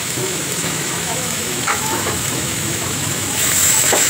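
Grated carrot and shredded cabbage sizzling in a metal kadhai while a metal spatula stirs them, with a few sharp scrapes or taps of the spatula against the pan. The sizzle grows louder near the end.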